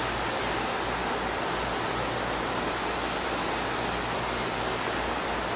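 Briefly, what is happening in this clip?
Steady hiss with a low hum from a Klingelnberg P26 gear measuring machine running a measurement while its probe scans the gear teeth.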